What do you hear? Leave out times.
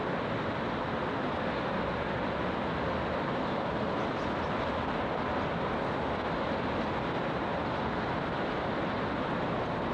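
Seoul Subway Line 4 electric train running at a steady speed, with continuous, unbroken running and rail noise that holds its level throughout.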